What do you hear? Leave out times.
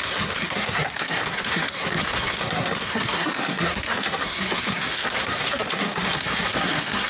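Heavy rain mixed with hail pelting down on open desert ground, a dense steady hiss throughout.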